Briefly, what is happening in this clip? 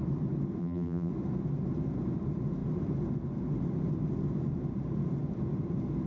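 Steady cabin noise of a Boeing 737-800 airliner in cruise, heard inside the cabin by a window: a constant low roar of the engines and airflow, with no change throughout.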